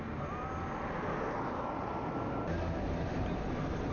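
A car driving through city traffic, heard from inside the car: steady road and engine noise.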